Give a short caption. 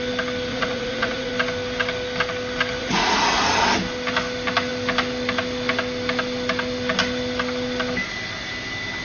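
Prusa i3 3D printer's stepper motors whining with a steady tone in stretches during its bed auto-leveling routine.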